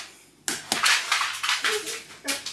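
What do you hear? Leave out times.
Eggs being cracked on the edge of a mixing bowl and pulled open.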